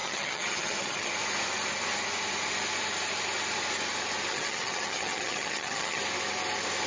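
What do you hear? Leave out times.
Band sawmill running with a steady mechanical drone while a teak beam is sawn lengthwise on the carriage.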